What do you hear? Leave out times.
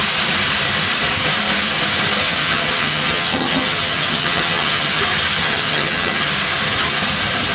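Freshly added shredded cabbage sizzling in hot oil in a frying pan, a loud steady hiss that slowly dies down as the pan cools under the load of vegetables. Now and then a wooden spatula clicks and scrapes against the pan as the cabbage is tossed.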